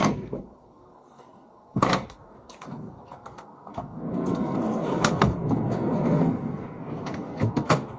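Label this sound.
truck bed slide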